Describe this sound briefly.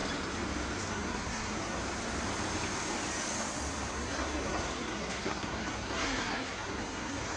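Caterpillar 323D hydraulic excavators' diesel engines running steadily while their buckets dig into and shift broken concrete rubble, with occasional sharp knocks of concrete against steel.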